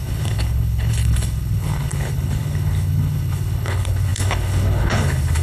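Steady low hum of a running ceiling fan, with a few light clicks and rustles as small knit pet socks are handled; one sharper click about four seconds in.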